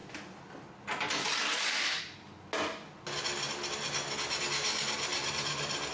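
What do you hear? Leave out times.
Hand file scraping in rapid repeated strokes across a freshly quenched carbon-steel blade, knocking off flakes of forge scale. A brief loud rush of noise and a sharp click come before the filing begins.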